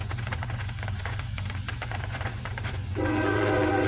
Soundscapes > Urban
Rain And Train And Car
This is a recording of the rain outside my bedroom window. A train passes by, then a car.